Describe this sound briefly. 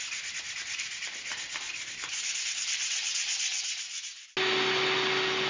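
Abrasive sanding of a knife handle, a dense scratching hiss of fast, even strokes, heard in a series of short clips that cut in and out.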